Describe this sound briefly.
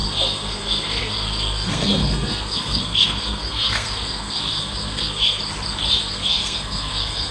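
Crickets chirping in a steady, evenly repeated pattern over a continuous high trill.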